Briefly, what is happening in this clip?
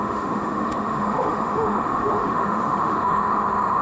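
Diesel passenger train approaching along the line in the distance, its running noise growing gradually louder.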